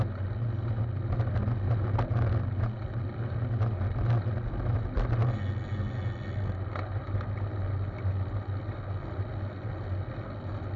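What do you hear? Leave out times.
Wind buffeting the microphone of a camera mounted on a moving road bike, a loud low rumble mixed with road noise.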